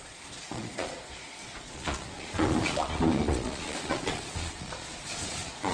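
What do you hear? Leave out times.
Dishes and a plastic dish rack being handled at a kitchen sink.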